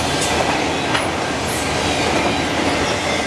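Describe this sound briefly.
Freight train of auto rack cars rolling past close by: a steady rumble of steel wheels on rail.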